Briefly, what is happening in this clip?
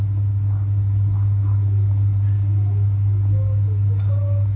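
A steady low hum, with faint voices in the background.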